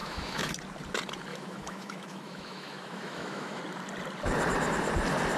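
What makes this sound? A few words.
water lapping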